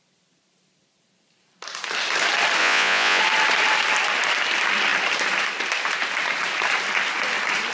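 Audience applause breaking out suddenly about one and a half seconds in after near silence, dense and steady, with single sharp claps standing out, greeting the end of a competition yoga routine.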